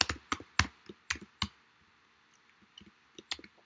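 Typing on a computer keyboard: a quick run of about eight keystrokes in the first second and a half, then a few more scattered keystrokes in the last second.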